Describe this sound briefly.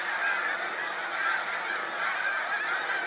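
A large mixed flock of snow geese and Canada geese calling all at once: a dense, continuous chorus of overlapping honks.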